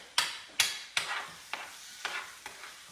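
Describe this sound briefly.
Chorizo and ground beef sizzling in their own grease in a metal skillet.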